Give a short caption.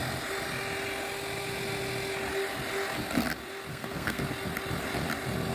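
Electric hand mixer running steadily, its beaters whipping frozen strawberries into a pink foam in a plastic jug. The motor hum holds an even pitch.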